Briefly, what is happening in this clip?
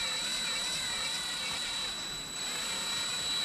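Cordless drill running steadily with a small bit, drilling into a plastic rivet head on a power antenna housing.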